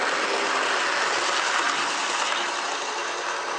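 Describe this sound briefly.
Garden-railway model train running along the outdoor track, its wheels and motor making a steady rolling noise.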